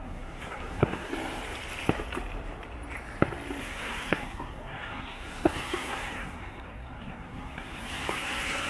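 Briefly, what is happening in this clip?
Fireworks display: about ten sharp bangs at irregular intervals, with a few longer swells of hissing in between.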